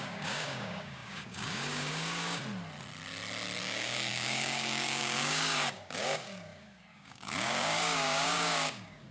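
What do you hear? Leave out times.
Off-road vehicle engines revving hard in mud, their pitch climbing and dropping again and again with each burst of throttle.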